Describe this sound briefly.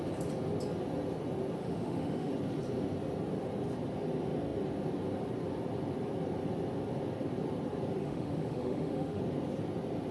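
Propane forge burner running steadily, with a few short light clicks now and then.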